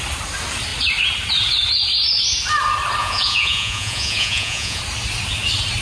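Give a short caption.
Songbirds singing in woodland: a continuous run of short, quick chirps and trills.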